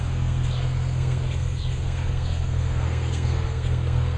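Steady low engine hum. A small bird's short falling chirps come over it about twice a second.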